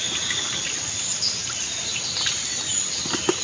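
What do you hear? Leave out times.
Small splashes and drips in shallow rainwater among grass as hands grope for and grab fish, over a steady high-pitched chirring of insects and occasional bird calls.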